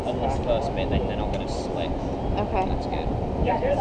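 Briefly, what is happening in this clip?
Steady low rumble of wind on the camera microphone during a building rappel, with faint, indistinct voices from the people on the roof above.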